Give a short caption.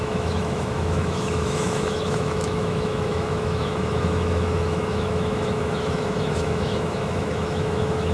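Norfolk & Western 4-8-0 steam locomotive No. 475 working a passenger train toward the listener, heard as a low distant rumble of exhaust and running gear that pulses slightly. A steady high hum runs over it.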